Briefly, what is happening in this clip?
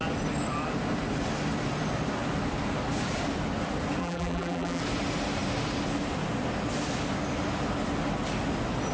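Steady, loud factory machinery noise in a powder-coating plant: a constant rush with a low droning hum, with a few brief bursts of hiss.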